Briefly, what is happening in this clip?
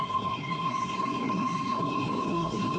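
Keihan 7000-series electric commuter train pulling out and accelerating past.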